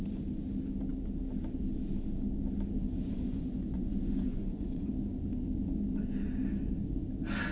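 Steady low rumbling drone with two held low pitches, with a sharp breath from the distressed man near the end.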